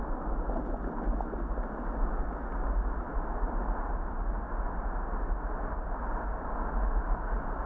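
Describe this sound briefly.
Car driving through city streets.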